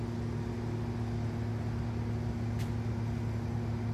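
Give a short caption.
A steady engine drone runs throughout.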